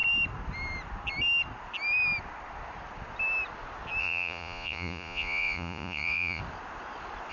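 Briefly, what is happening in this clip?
Osprey whistling calls.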